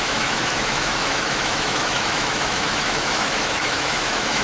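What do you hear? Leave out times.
Steady rain falling, an even, unbroken hiss with no single drops or other sounds standing out.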